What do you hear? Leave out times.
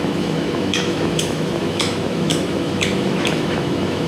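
Close-miked eating sounds of rice and pork curry.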